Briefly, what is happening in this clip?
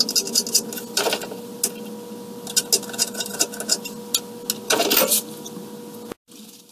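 Scattered small metal clicks and taps as steel tools are handled and laid against a steel part held in a vise, with one louder knock.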